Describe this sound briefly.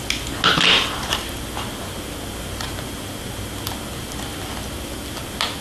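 Scattered soft clicks and brief handling rustles from hot-gluing cardstock pieces.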